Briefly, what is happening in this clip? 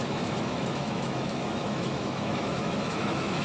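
Steady engine and road noise heard from inside a truck cab as the truck runs at highway speed, with a low engine hum under a loud even rush of tyres and wind.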